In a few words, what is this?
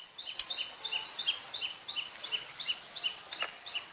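bird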